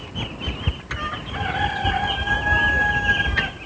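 A rooster crowing once: one long, steady call starting about a second in and ending just before the end.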